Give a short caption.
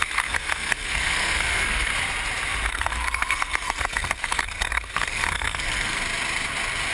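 Racing kart engine running hard at speed, with a steady rush of wind noise on the helmet-mounted camera's microphone.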